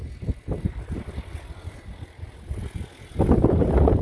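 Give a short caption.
Strong gusting wind buffeting the microphone.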